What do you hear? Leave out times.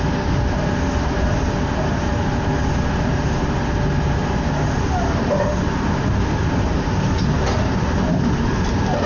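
Meitetsu electric train running on the track, heard from the driver's cab: a steady rumble of wheels and running gear.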